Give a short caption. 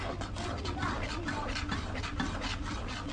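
Spoon scraping around the bottom of a pot in quick, continuous strokes, stirring milk pera that has cooked down thick.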